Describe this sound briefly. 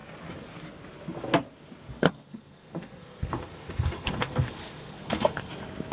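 Irregular knocks and clicks of someone moving through a small wooden sailboat cabin with a handheld camera, with a few louder knocks spread through.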